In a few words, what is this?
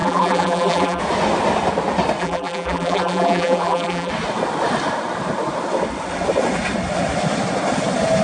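train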